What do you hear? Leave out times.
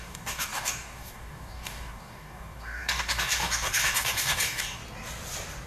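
A hacksaw blade, held bare in the hand, sawing into a piece of PVC pipe with quick back-and-forth rasping strokes. The strokes come in two spells.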